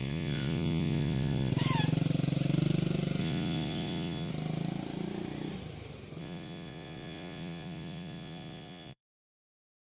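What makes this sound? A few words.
motorcycle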